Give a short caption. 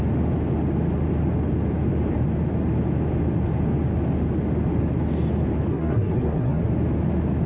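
Steady, unchanging cabin noise inside a Boeing 737-800: the drone of its CFM56-7B engines heard through the fuselage, with a low hum underneath.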